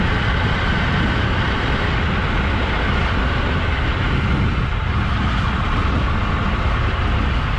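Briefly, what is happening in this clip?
Steady low rumble of vehicles in motion, with faint whining tones that slide up and down in pitch.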